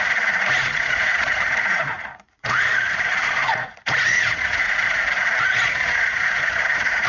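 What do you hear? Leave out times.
Turnigy 1/16 brushless 4WD mini rally car driving on a hard floor, heard from a camera mounted on the car: a steady high whine from the brushless motor and drivetrain that rises briefly with each burst of throttle, broken by sharp clicks.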